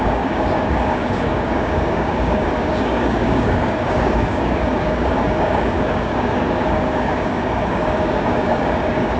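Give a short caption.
Interior running noise of a Yokohama Municipal Subway 3000A-series train with Mitsubishi GTO-VVVF traction, heard inside the car between stations.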